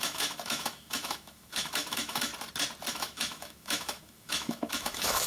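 Typewriter keys clacking in irregular runs of quick strikes with short pauses between. A denser, steadier rustling noise comes in near the end.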